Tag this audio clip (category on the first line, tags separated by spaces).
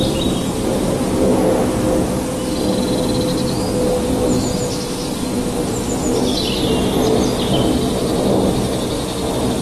Soundscapes > Nature
soundscape phenological-recording weather-data alice-holt-forest raspberry-pi Dendrophone data-to-sound natural-soundscape